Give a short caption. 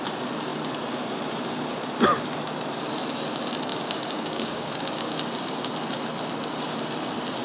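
Stick (arc) welding: the electrode's arc crackles and sizzles steadily and unbroken as the rod burns down.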